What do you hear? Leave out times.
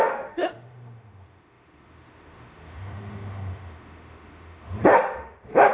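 Golden retriever giving about six short, sharp barks, some in quick pairs, with a low growl rumbling between them: the dog guarding its towel.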